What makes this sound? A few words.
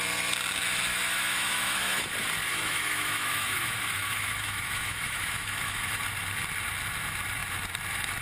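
car engine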